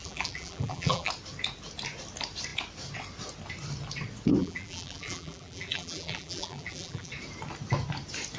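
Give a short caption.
A dog licking a plastic feeding tray: faint, rapid wet licks and tongue clicks, with a few louder knocks against the tray.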